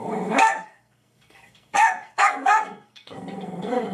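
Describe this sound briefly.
Dachshund barking in short groups of two or three sharp barks, with stretches of low growling between them.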